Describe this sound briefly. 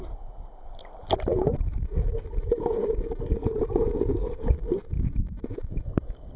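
Sea water sloshing and gurgling against a waterproof camera as it dips in and out of the surface, with a heavy low rumble and many irregular splashes and knocks.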